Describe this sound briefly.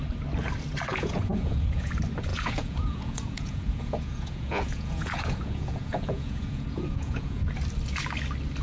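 A small boat being paddled: paddle strokes in the water with scattered knocks and clunks against the hull, over a steady low hum.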